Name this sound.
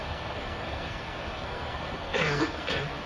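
cough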